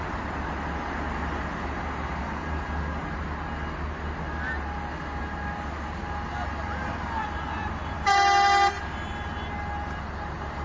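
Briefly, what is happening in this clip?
Steady low rumble of tractor diesel engines and road traffic.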